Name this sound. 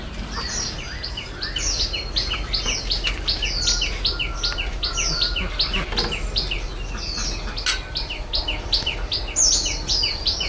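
bird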